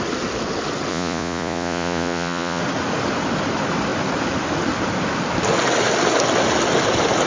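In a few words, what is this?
stream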